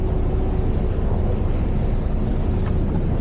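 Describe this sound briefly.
Icebreaker hull pushing through and crushing sea drift ice: a steady low grinding noise with a faint steady hum from the ship, and wind on the microphone.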